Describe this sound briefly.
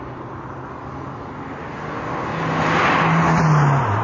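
A 2005 Mitsubishi Colt CZT, its turbocharged 1.5-litre four-cylinder engine running, drives past.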